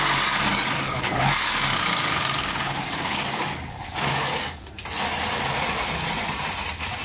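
Electric vibrator motor of a manual concrete-block press running, shaking the steel mould so it rattles over a low motor hum while the mould box is lifted off the fresh blocks. The rattle breaks off briefly twice around the middle.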